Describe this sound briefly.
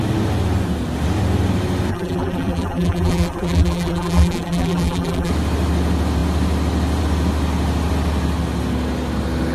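Truck crane's diesel engine running steadily, driving the hydraulics as the hook is hoisted up toward the boom tip.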